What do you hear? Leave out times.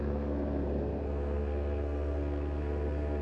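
Paramotor engine and propeller running loudly at the pilot's back in flight, its pitch slowly rising and falling as the throttle is worked.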